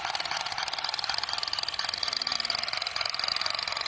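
Battery-powered toy assault rifle firing with the trigger held: a steady, rapid machine-gun rattle from its small built-in speaker. It starts abruptly and is thin and high, with little bass.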